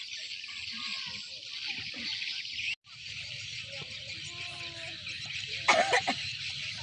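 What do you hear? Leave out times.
Dense, steady chirring of insects fills the high range, with faint voices underneath.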